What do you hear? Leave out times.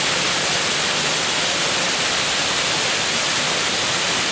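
Small waterfall splashing down over rocks: a steady, even rushing hiss.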